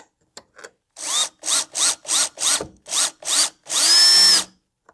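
Power drill with a driver bit tightening a mounting-plate bolt down into a lock nut. It runs in about eight short trigger pulls, each spinning up in pitch, then one longer, louder run near the end as the bolt is snugged down.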